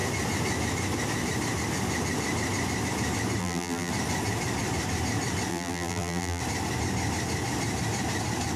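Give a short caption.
Standard TSC-513 tractor-mounted combine harvester running steadily while cutting a standing grain crop, its engine and threshing machinery making a loud, even drone.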